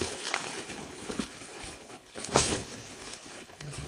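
Scattered rustling and light knocks of camping gear being handled, with one sharper knock about two and a half seconds in.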